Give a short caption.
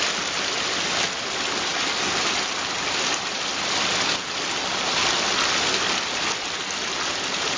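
Small mountain creek rushing over rocks: a steady wash of running water.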